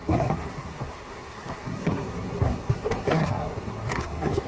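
Thunderstorm: rain and wind with uneven low rumbles and crackles rising and falling.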